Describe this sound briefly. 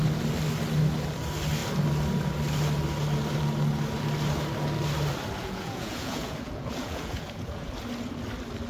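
A small fishing boat's motor running under way.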